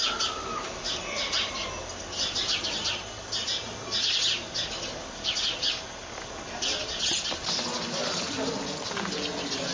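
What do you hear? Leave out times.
Small birds chirping in quick clustered bursts, with a few short falling whistled calls.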